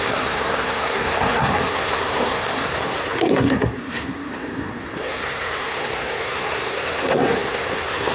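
Thick curry sauce bubbling and sizzling in an aluminium pan on a gas hob as it is stirred with a wooden spoon. There is a sharp knock about three seconds in and another about seven seconds in.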